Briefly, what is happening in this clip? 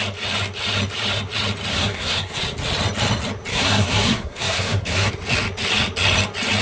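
A hand tool worked back and forth across a wooden branch in quick, even strokes.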